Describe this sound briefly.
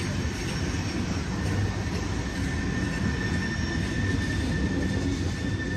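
Norfolk Southern freight train passing close by: the diesel locomotives' heavy low rumble.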